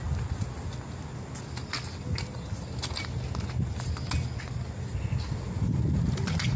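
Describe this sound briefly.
Two-wheeled kick scooter rolling over skatepark concrete.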